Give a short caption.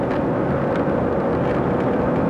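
Car driving on the road, heard from inside the cabin: a steady mix of engine hum and road noise with engine tones that drift slightly in pitch.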